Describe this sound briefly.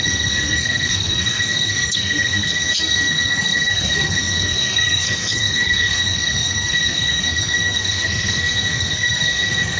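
Steady high-pitched insect drone holding one unchanging pitch, over low outdoor background rumble.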